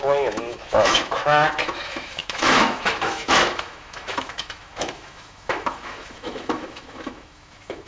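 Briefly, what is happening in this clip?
A chimney inspection camera and its cable scraping, rubbing and knocking against the clay flue tile as it travels down the flue: a loud, continuous clatter of scrapes and knocks.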